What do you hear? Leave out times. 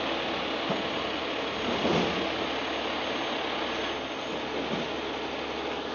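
Heavy tow trucks' diesel engines running steadily while the rotator and wrecker winch an overturned box truck upright, with a few faint clicks.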